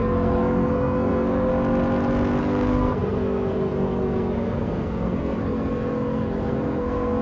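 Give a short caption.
Royal Enfield Continental GT 650's parallel-twin engine running steadily at highway riding speed, heard from the rider's seat.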